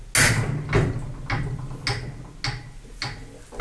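Pendulum impact tester's half-kilogram hammer striking a 3D-printed PLA test bar once, sharply, about a third of a second in. A run of fainter ticks follows about every half second and dies away as the swing settles. The bar takes the blow without breaking.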